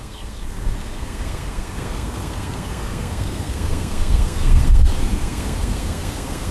Weimar, Deutschland - nordOstPunkt
SeaM (Studio fuer elektroakustische Musik) klangorte - nordPunkt